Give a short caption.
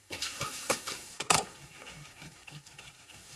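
A block of Gruyère being grated on a flat stainless-steel grater into a ceramic dish: soft rasping strokes, with a few sharper knocks of the grater and knife against the dish and the counter.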